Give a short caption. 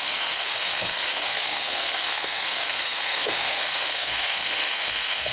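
Pork pieces sizzling steadily on a round tabletop Korean barbecue grill plate, an even hiss with a few faint crackles.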